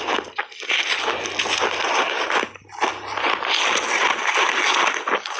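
Mixed-berry shaved ice crunching up close as it is chewed in big mouthfuls and grabbed by gloved handfuls: a rapid run of crisp, crackling crunches with brief pauses about a half and two and a half seconds in.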